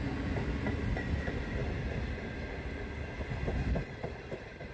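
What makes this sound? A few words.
passenger train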